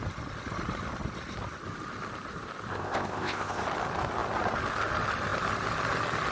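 Motorcycle riding along, engine running under steady wind and road noise, getting louder about two and a half seconds in.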